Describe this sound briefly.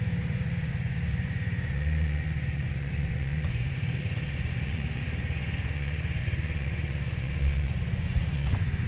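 Steady low drone of an engine idling in the background.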